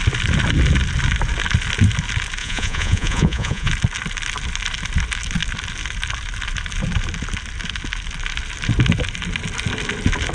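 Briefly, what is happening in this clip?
Underwater sound picked up by a dive camera in its housing: an uneven low rumble and sloshing of water from the swimmer's movement under a steady hiss, with scattered faint clicks.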